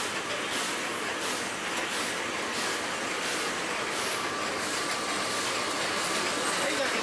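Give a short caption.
Latex glove dipping-line machinery running.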